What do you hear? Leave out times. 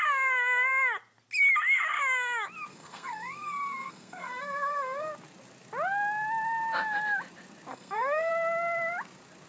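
Puppies howling one after another.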